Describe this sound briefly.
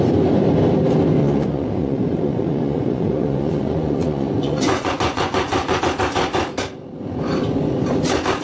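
Homemade motor-driven power hammer pounding hot coil-spring steel in rapid, even blows, in two runs with a short pause between them. A propane forge runs with a steady roar before and after the hammering.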